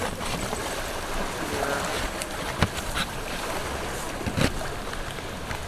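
Lake waves washing onto a pebble shore: a loud, surging rush of water.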